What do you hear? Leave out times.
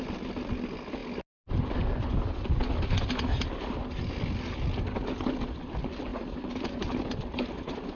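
Mountain bike riding a rough, rocky technical descent: tyres rolling over rock and loose stones and the bike rattling, with many sharp clicks and knocks over a steady low hum.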